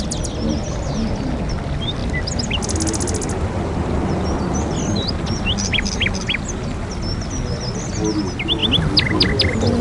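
Small birds chirping, many short falling chirps scattered through, with a quick rattling trill a little over two and a half seconds in, over a steady low rumble.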